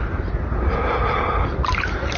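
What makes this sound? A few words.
swimmer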